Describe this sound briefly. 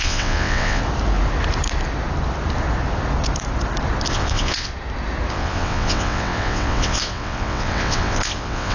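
Australian magpie pecking sunflower seeds off a stone wall.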